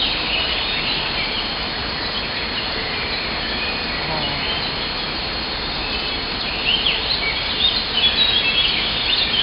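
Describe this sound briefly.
Woodland ambience: small birds chirping and calling.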